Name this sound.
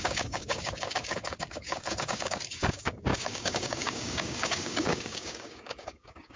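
ratchet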